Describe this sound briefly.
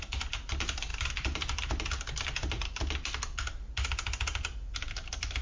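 Typing on a Tecware Phantom 87 tenkeyless mechanical keyboard with Outemu Brown tactile switches: a fast, dense run of key clacks.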